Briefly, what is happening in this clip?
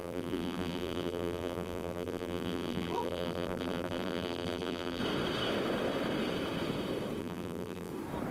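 Airflow buffeting the camera microphone on a tandem paraglider in flight, a steady rushing noise that swells and eases.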